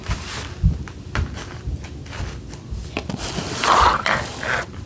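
Handling noises: scattered light knocks and rustles as things are moved about, with a louder rustle and one sharp click about four seconds in.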